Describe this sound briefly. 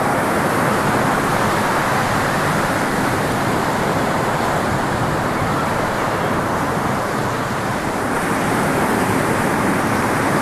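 Small waves washing onto a sandy beach, a steady rushing hiss, with some wind on the microphone.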